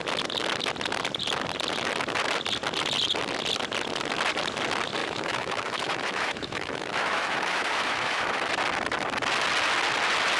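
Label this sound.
wind noise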